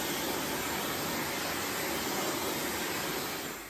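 Handheld hair dryer blowing steadily, an even rushing whoosh that fades out near the end.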